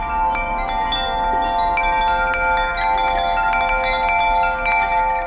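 Wind chimes ringing: many light, scattered strikes over a wash of sustained chime tones, starting to fade near the end.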